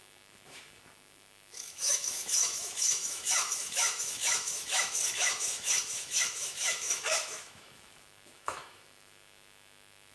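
Butcher's hand bone saw sawing through a ram's shoulder: a run of quick back-and-forth rasping strokes, about two a second, starting about two seconds in and lasting some six seconds. A single knock follows about nine seconds in.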